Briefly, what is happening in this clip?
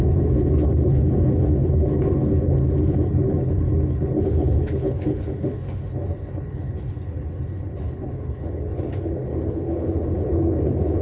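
Diesel passenger train running along the track: a steady low rumble with the engine's drone and occasional clicks.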